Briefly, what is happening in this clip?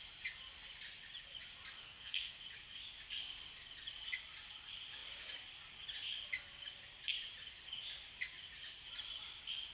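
Evening insect chorus: a steady high-pitched drone with short chirps scattered through it.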